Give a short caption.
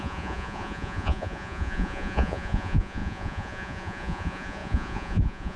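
Steady low background rumble with a handful of short, sharp clicks and knocks scattered through it.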